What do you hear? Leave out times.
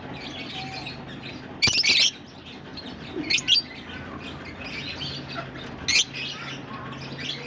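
A flock of lovebirds chattering and chirping steadily.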